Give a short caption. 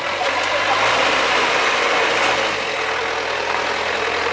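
Off-road 4x4's engine running at low revs as it crawls down a steep rutted dirt slope and across the ruts.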